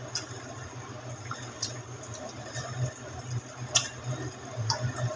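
Hand squelching raw beef chunks through a thick yogurt marinade in a glass bowl, faint and wet, with a few sharp clicks, the loudest about three and a half seconds in and just before the end. A low steady hum runs underneath.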